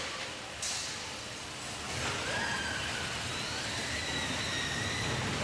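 Steady din of an indoor amusement park with the coaster car stopped, broken about half a second in by a short sharp hiss of air, with faint high squeals wavering over the noise later on.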